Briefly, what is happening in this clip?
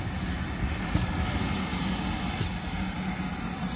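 GWR Manor class 4-6-0 steam locomotive 7820 Dinmore Manor running slowly past a platform: a steady rumble and hiss of steam growing louder, with sharp wheel clicks over the rail joints.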